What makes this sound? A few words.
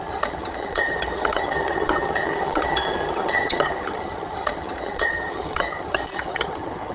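spoon in mug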